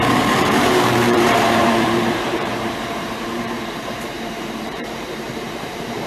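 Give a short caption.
A Class 66 diesel freight locomotive passing at speed, hauling a train of box wagons.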